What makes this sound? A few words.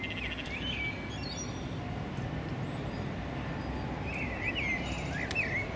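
mouflon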